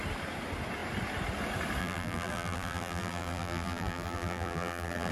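Land Rover Defender's engine running steadily as the vehicle drives over dirt mounds, a low even rumble.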